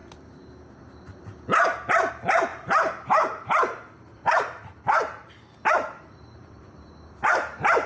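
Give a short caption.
A dog barking in quick runs of several barks separated by pauses.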